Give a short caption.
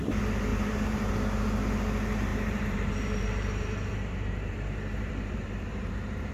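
Steady low mechanical drone of a running fairground carousel and its machinery.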